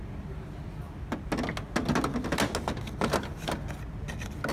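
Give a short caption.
Irregular plastic clicks and knocks from a hand working inside the open toner-cartridge bay of an HP LaserJet Pro M203dn printer.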